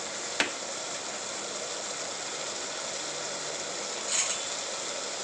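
Onions and tomatoes sizzling steadily in hot ghee in a pressure cooker over a high flame, with one sharp click just under half a second in.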